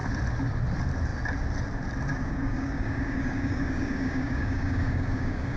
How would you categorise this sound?
Soundscapes > Nature